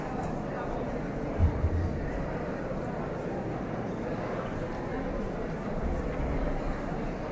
Teatro Biondo Palermo (romanlux)
Pubblico allintervallo (edirol R09HR)